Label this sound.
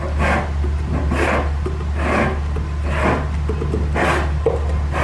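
clutch piston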